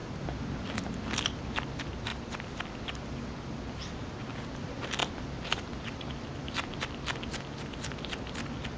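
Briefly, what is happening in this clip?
Skunk chewing and biting at food, an irregular run of small wet clicks and crunches from its mouth, some coming in quick clusters.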